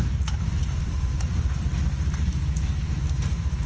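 Heavy rain falling, with scattered sharp drip clicks, over the steady low rumble of a passing train.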